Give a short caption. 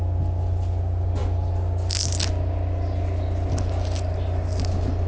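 Interior of a SEPTA Market-Frankford Line el car moving out of a station: a steady low drone from the running train.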